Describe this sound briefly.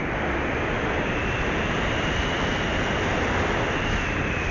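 Electric motor and propeller of an FPV-Raptor 1600 model plane whining in flight, picked up by its onboard camera along with heavy wind rush.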